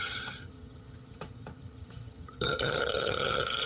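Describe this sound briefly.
A man belching over and over, gassy from chugging beer: a string of separate burps of varying length with short pauses between.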